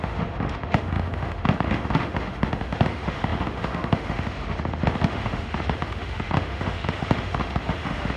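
Fireworks going off in a rapid, irregular stream of sharp pops and bangs.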